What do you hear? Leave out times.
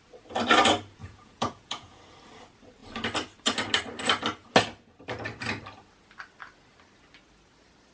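Irregular clicks, knocks and rattles of hard plastic parts being handled in a small plastic bench vise as it is worked and the fidget spinner is taken out of its jaws.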